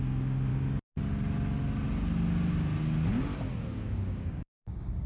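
Mercedes OM606 inline-six turbo-diesel engine of a swapped Toyota Tacoma, heard from inside the cab while driving, in short clips with two brief cuts. The engine note rises briefly about three seconds in, and road and wind noise take over in the last clip.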